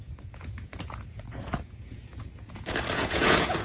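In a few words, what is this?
cat tunnel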